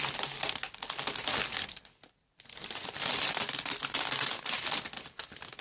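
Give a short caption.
Plastic packaging crinkling and rustling as it is handled by hand.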